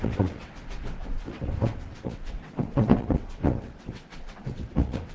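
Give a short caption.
Footsteps climbing a stairwell.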